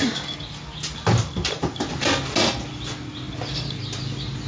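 Several cats eating from a plastic bowl: a few short, sharp clicks and rustles of chewing and of the bowl being nudged, the loudest about two and a half seconds in. A faint low hum comes in about halfway.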